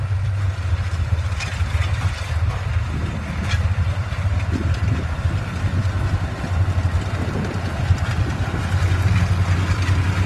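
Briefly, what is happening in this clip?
Two farm tractors' diesel engines running steadily under load while towing cultivating implements across loose soil, with a low hum that grows louder as they draw near.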